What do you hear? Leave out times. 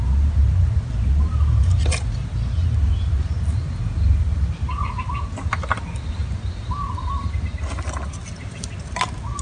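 Lumps of charcoal clinking and knocking as they are dropped one by one into a clay charcoal stove, with a few louder clatters. A bird chirps at intervals in the background.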